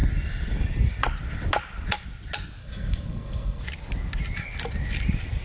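Wooden baton striking the spine of a knife four times in quick succession, about half a second apart, driving the blade down to split a section off a sweet chestnut block at a stop cut.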